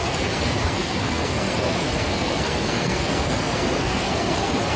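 Steady rushing of a forest stream and waterfall, with a couple of faint clicks.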